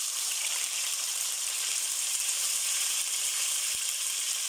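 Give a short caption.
Chunks of marinated beef searing in hot oil in a square nonstick pan: a steady high sizzle, with a few faint clicks as more pieces are laid in.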